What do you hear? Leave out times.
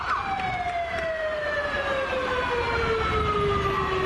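Emergency sirens of fire trucks and an ambulance passing: wails that rise and fall, with short rapid warbles between them.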